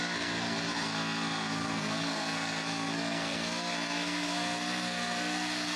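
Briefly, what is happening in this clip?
Modified 4x4 Ford pickup's engine at full throttle under heavy load, pulling a truck-pull sled and held at high revs with a steady, slightly wavering note.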